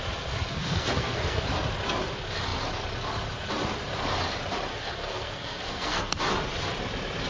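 Modified Toyota Hilux 4x4's engine running at low revs as it crawls slowly over rock, a steady low rumble, with a single sharp click about five and a half seconds in.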